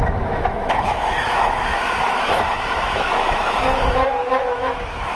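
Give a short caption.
Wind rushing over the camera's microphone and tyre noise from a custom cruiser bicycle with a knobby tyre coasting down an asphalt road.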